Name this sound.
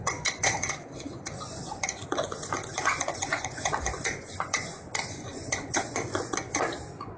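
spoon in mug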